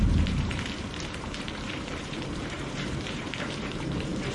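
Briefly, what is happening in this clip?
Steady rain with many distinct drops hitting a surface.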